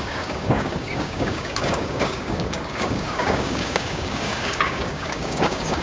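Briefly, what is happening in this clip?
Wind noise on the microphone with scattered small ticks and taps, irregular and without any steady rhythm.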